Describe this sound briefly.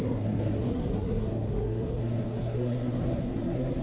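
Yamaha Sniper 155 motorcycle's single-cylinder engine running steadily at speed, with heavy wind rushing over the camera microphone.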